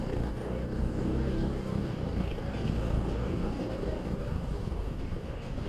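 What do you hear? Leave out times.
Go-kart engine running at race pace from the driver's seat, its note rising and falling through the corners.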